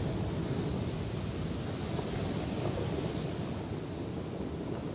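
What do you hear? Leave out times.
Heavy surf breaking on the shore in a continuous rushing wash, with wind rumbling on the microphone.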